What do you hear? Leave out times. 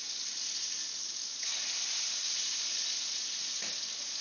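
Breaded northern pike fillets frying in butter in a nonstick pan: a steady, high sizzle.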